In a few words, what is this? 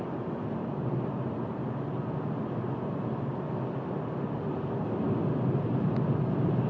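car interior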